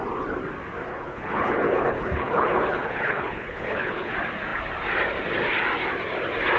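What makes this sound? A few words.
jet engine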